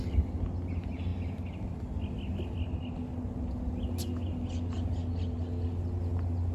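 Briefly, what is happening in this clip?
Outdoor ambience: small birds chirping in short repeated calls over a steady low hum.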